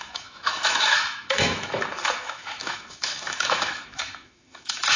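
Small plastic clicks and rattles as a Mercedes-Benz W140 interior rear-view mirror is handled and its front frame worked loose, with one sharper plastic knock about four and a half seconds in.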